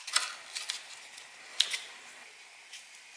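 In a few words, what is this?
electric drill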